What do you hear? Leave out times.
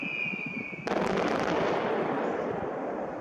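Fireworks display: a rapid run of crackling pops.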